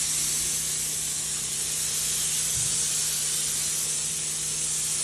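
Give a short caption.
Steady hiss of a hose-fed handheld disinfectant spray gun misting a treatment solution.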